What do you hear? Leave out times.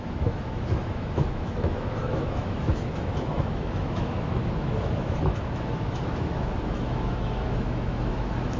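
Metro train running on its track: a steady low rumble.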